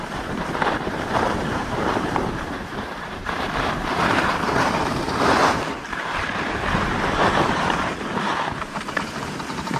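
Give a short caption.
Skis hissing and scraping over packed piste snow during a downhill run, with wind rushing over the microphone.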